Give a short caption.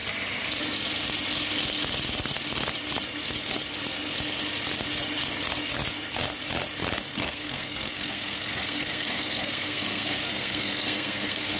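Belt-driven wood lathe running while a hand-held chisel cuts into a spinning wooden blank, a dense scraping, rattling noise over the machine's steady hum.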